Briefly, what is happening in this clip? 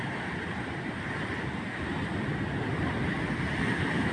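Storm surf: big waves breaking and foam surging up the beach, a continuous rushing noise that swells and eases slowly.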